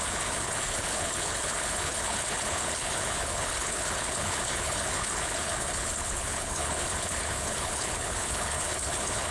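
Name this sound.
rain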